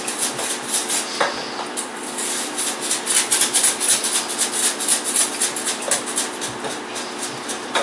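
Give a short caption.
Wet perlite refractory mix crunching as it is rammed down into a steel coffee can with a wooden stick: a quick, uneven run of gritty crunches and scrapes.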